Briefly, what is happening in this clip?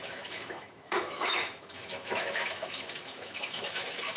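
Dishes and cutlery clinking and clattering as they are washed at a kitchen sink.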